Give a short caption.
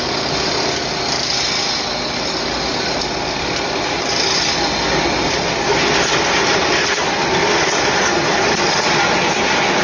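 Freight train passing close by: its GE diesel locomotives running, with the steady noise of steel wheels rolling on the rails.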